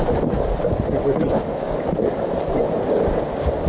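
Continuous rustling and scuffing of walking through dry fallen leaves, with frequent knocks and rubbing close to the microphone.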